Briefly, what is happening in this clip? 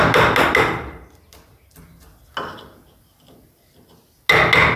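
Steel wood-carving chisel driven with a mallet into a wooden flower carving.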